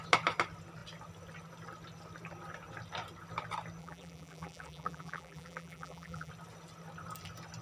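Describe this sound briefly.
A pot of tomato-based stew simmering, its broth bubbling with small scattered pops over a low steady hum.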